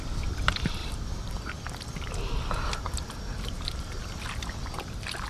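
Hands digging and pulling in wet tidal mud around a buried bamboo trap tube: squelching with scattered small clicks, over a steady low rumble.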